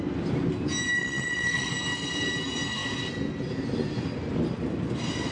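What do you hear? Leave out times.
Norfolk Southern work train rolling past.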